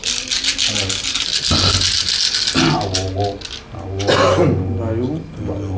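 Divination seeds shaken together in cupped hands, a dense dry rattle through roughly the first three seconds and a shorter shake about four seconds in. A man's low voice intones alongside.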